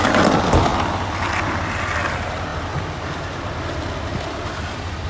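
Skateboard wheels rolling on asphalt: a steady rumble after a few knocks in the first second as the rider steps on and pushes off.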